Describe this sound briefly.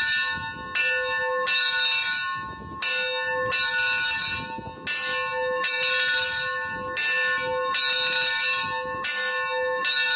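Brass steam-locomotive bell rung by its pull rope.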